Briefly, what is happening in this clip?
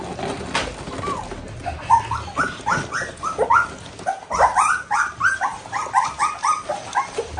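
Three-week-old Border Collie puppies whimpering and squeaking while they jostle to nurse.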